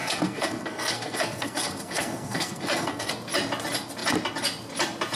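Engine hoist lifting a cylinder head off a 6.5 turbo diesel: a run of sharp metallic clicks and clanks, about two to three a second.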